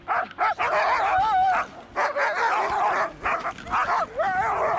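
A team of harnessed sled dogs barking and yipping in rapid, overlapping calls. Twice a longer, wavering high whine or howl rises above the barking.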